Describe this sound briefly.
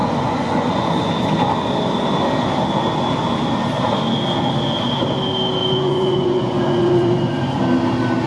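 Electric tram under way.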